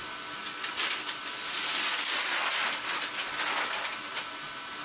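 A cotton T-shirt rustling as it is handled and smoothed onto a heat press platen, with a few light clicks. The rustle swells in the middle and fades out.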